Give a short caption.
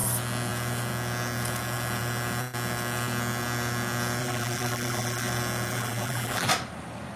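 TIG welding arc from a National DK 150 welder.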